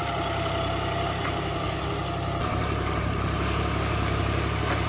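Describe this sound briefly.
John Deere 5310 tractor's three-cylinder diesel engine running steadily under load as it pulls a reversible disc plough through dry soil.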